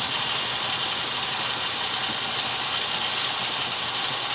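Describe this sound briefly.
Belt grinder running with a fine-grit belt while a steel knife blank cut from a circular saw blade is held against it: a loud, steady grinding noise.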